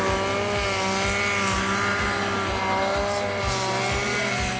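Snowmobile engine running at high revs as the sled carves through deep powder, one steady high-pitched note that wavers slightly up and down with the throttle.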